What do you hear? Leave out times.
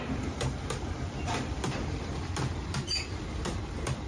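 Bakery work noise: irregular sharp knocks and clatter as dough is cut, shaped and set down on a stainless-steel bench and metal trays, over a steady low hum.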